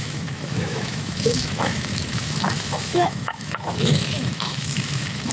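Meat sizzling on a grate over a wood campfire, with fat dripping into the flames and scattered sharp crackles and pops; the two loudest pops come about three and a half seconds in.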